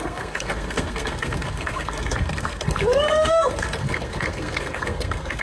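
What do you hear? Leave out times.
Scattered clapping from a small crowd, with two long, high shouted cheers.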